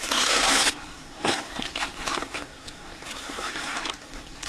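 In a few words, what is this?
aluminium foil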